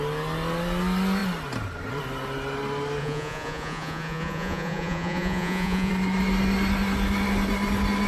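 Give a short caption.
Motorcycle engine pulling away and accelerating.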